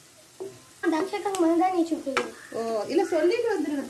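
Vegetables frying in a wok while a spatula stirs them, with a couple of sharp knocks of the spatula against the pan; a voice talks over it from about a second in.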